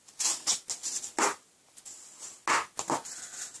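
Bone folder run along the fold of a card-stock card base to burnish the crease: a handful of short scraping strokes, the loudest about a second and a half and about two and a half seconds in.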